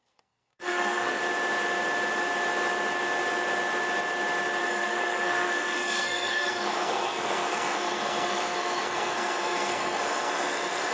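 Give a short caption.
A woodworking power tool running and cutting wood, loud and steady with a constant whine.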